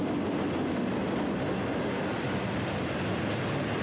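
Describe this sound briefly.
A freight train's double-stacked container cars roll past with a steady rumble and clatter of wheels on rail.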